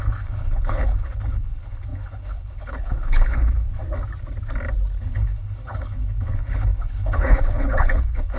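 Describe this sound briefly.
Wind buffeting the microphone and sea water slapping against the hull of a small outrigger fishing boat drifting on open water.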